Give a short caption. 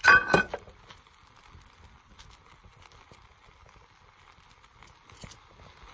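Cast-iron lid of a small cocotte pot clinking as it is taken hold of.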